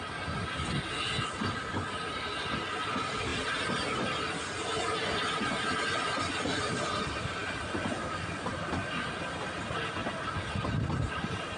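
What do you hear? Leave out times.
Narrow-gauge steam train running, heard from a carriage window. The wheels clack over rail joints in irregular clusters over a steady running rumble.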